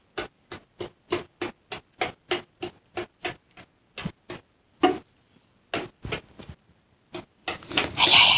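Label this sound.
goat hooves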